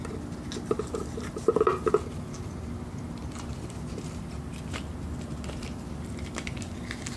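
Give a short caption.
A Virginia opossum chewing and crunching pieces of an ice cream drumstick.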